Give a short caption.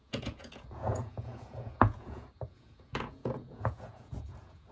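Handling of a crocheted T-shirt-yarn basket with an MDF base: the thick yarn and the board rub and scrape, with a few sharp knocks.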